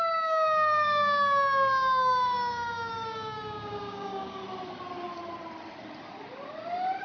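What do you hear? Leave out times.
Fire truck siren on a responding ladder truck.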